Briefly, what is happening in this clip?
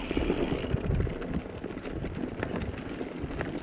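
Mountain bike rolling over a dry, leaf-covered, stony forest trail: tyres crunching through leaves and over stones, with frequent sharp knocks and rattles from the bike over a steady low rumble.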